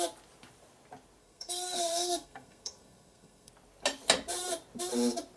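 Steel gears and shafts of a Harley-Davidson four-speed transmission clinking and ringing as the gear cluster is shifted by hand during a test fit. There are three bursts of ringing metal: one at the start, one about one and a half seconds in, and a quick run of clanks near the end.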